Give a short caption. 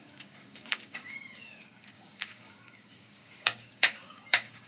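Cleaver chopping frog meat on a plastic cutting board.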